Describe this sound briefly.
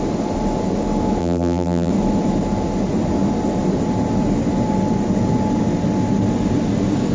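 Rotating brushes of an automatic gantry car wash scrubbing over the car body, heard muffled from inside the car cabin, with the wash machinery running steadily. A faint steady whine runs through much of it.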